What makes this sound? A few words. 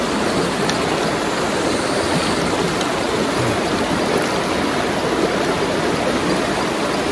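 river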